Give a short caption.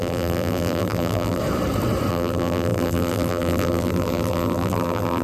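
A steady rushing noise from a gas stove burner, with eggs sizzling in hot fat in a steel frying pan as they are cracked in.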